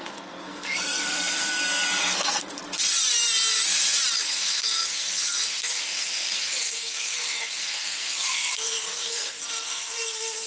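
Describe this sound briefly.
Power tools on steel. A cordless drill drills briefly into a refrigerant gas cylinder.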